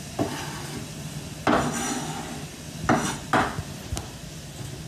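Kitchen knife chopping leafy greens on a wooden cutting board: a few irregular knocks of the blade on the wood, the loudest about one and a half seconds in.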